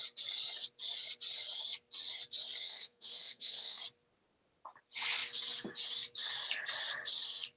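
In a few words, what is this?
spray can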